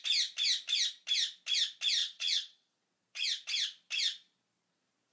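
Rose-ringed parakeet squawking: a rapid run of about eight calls, a short pause, then three more.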